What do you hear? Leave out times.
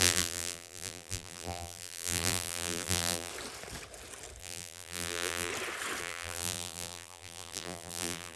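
Shallow seawater sloshing and crackling over a coral reef.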